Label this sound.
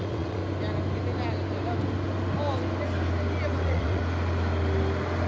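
truck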